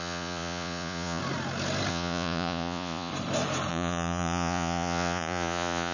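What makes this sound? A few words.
tractor engine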